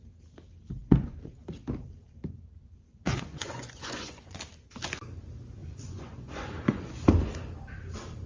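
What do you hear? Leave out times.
Hands handling a Google Wifi paperboard retail box on a table: irregular rustling, scraping and sliding of the cardboard, with a few sharper knocks as it is set down or tapped.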